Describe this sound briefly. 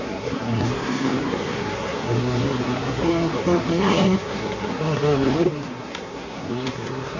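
A small loudspeaker driver sitting in the neck of an empty plastic water can plays low notes that step up and down in pitch over a steady hum, with the can adding boom to the bass.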